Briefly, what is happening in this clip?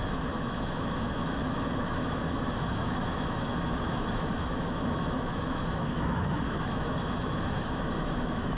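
Steady wind rush on an action camera's microphone while riding an electric scooter at speed, with a few faint steady tones in it.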